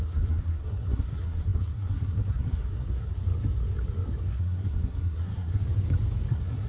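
Steady low rumble inside a car driving through heavy rain: road and engine noise mixed with rain hitting the car, with scattered faint ticks.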